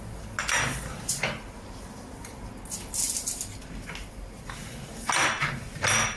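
A cloth wiping a countertop, with several short knocks and clinks as glass jars and containers are moved and set down on it; the two loudest clinks, with a brief high ring, come about two thirds of the way in.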